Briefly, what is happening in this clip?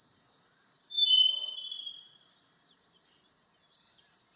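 A steady tone with a rapid run of chirps opens.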